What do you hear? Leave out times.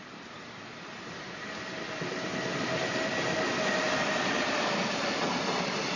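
Container freight train passing close by: the sound swells as it approaches.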